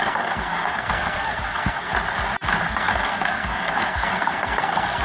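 Plastic gears of a hand-cranked toy derby playset ratcheting and rattling steadily as the crank is turned, with many small irregular clicks while the turntable spins the mini racer cars around.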